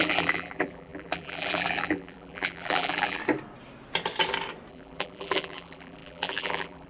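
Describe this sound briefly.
Drink preparation at a cafe counter.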